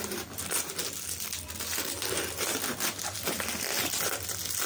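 Clear plastic wrap crinkling and crackling irregularly as it is pulled and peeled by hand off a cardboard laptop box.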